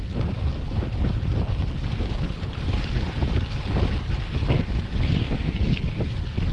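Wind buffeting the microphone of a road bike ridden fast, with the tyres rumbling and crackling over crushed gravel.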